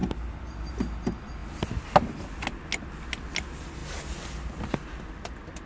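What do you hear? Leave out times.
Scattered clicks, knocks and rustles of hands working on a car's stripped interior trim and loose wiring connectors.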